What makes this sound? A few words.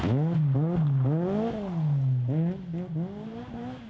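rally car engine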